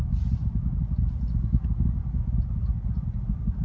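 Distant SpaceX Falcon 9 rocket's first-stage engines heard as a low, steady, crackling rumble, strong enough to set nearby hangars rattling.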